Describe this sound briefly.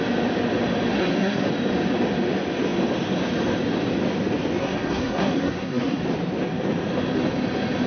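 Freight cars of a manifest train rolling past close by.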